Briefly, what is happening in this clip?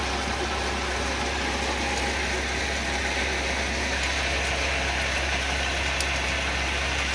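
Tractor diesel engine running steadily, powering a threshing machine through its PTO shaft, with the thresher's drum and V-belts running along with it as one even, loud mechanical hum.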